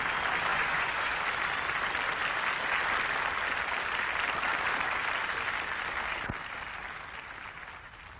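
Crowd applauding and cheering in a steady wash of noise that fades out over the last couple of seconds, with a single click about two-thirds of the way in.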